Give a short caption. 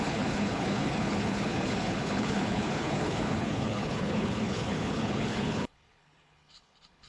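Gas-fired Frosty T burner running with its flame lit: a loud, steady rush with a faint low hum underneath.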